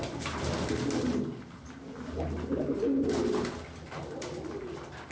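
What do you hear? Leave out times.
A flock of domestic pigeons cooing over one another in repeated low warbling calls, with frequent sharp clicks of beaks pecking grain from a feed tray.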